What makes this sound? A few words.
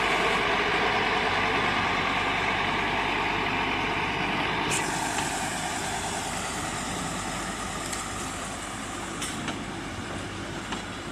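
diesel locomotive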